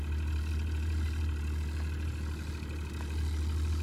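Boat's outboard motor running steadily at low trolling speed: a deep, even hum with a droning engine note over it.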